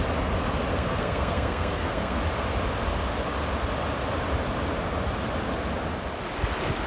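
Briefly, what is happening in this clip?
Ocean surf washing over a rocky shore, a steady rush of waves, with wind rumbling on the microphone.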